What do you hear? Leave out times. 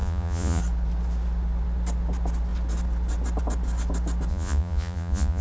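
Marker writing on sheets of manila paper taped to a wall: many quick, short scratching strokes as letters and boxes are drawn. A steady low hum runs underneath.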